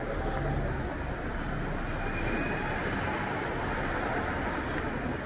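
Steady city street traffic noise with a low rumble, and a faint high whine about halfway through.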